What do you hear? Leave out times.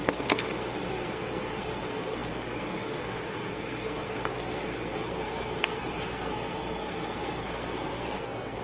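Instant ramen boiling in a paper bowl on an induction cooker: a steady bubbling hiss with a hum.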